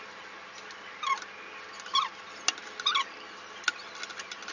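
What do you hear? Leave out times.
Kitchen knife chopping an onion on a plastic cutting board: irregular light taps.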